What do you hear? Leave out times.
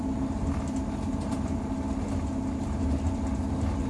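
Steady drone of a diesel passenger train heard from inside the carriage: engine hum and running noise, low and even, with several constant humming tones.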